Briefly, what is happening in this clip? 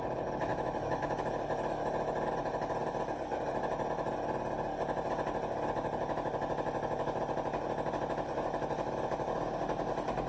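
Two-stroke engine of a 1958 McCulloch Mac 35A chainsaw. A few short noisy bursts and clicks come first.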